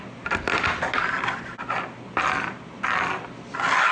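Small plastic mini football helmets being handled on a tabletop: a few light clicks under a second in, then short scraping rubs, the loudest near the end.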